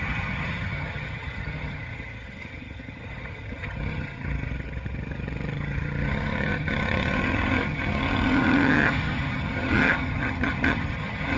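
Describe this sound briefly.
Motocross bike engine running and revving as the bike is ridden along a dirt trail, its pitch rising and falling with the throttle.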